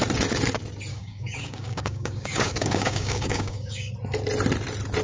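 Scratchy rustling, taps and knocks at a wooden bird cage, with one sharp knock about two and a half seconds in. Hands are working at the cage bars, and the caged yellow-vented bulbul scrabbles and flutters inside.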